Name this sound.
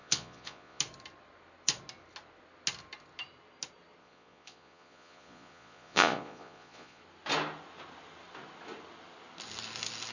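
arc welder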